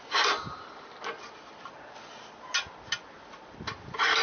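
A handful of sharp clicks and knocks from a control arm and its rubber bushing being handled and shifted at a bench vise. The loudest knock comes about half a second in, and a cluster of them comes near the end.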